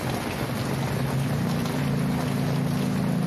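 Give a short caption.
Heavy rain pouring down in a steady dense hiss.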